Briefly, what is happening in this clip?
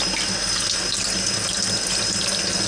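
Kitchen tap running into a stainless steel sink, the stream splashing over hands as they peel squid tentacles under it, with small irregular splatters throughout.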